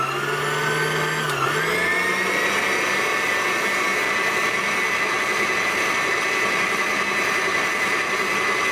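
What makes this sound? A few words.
stand mixer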